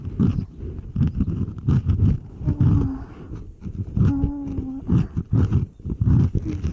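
Close-up ASMR rubbing and massage sounds on the ears of a binaural microphone: irregular soft thumps and rubs with occasional crisp clicks. Two brief hum-like tones come in around the middle.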